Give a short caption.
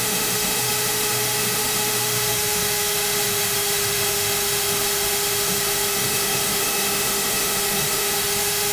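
Cockpit noise of a Cirrus SR22 taxiing: a steady engine drone under hiss, with a whine that drifts slowly down and back up in pitch.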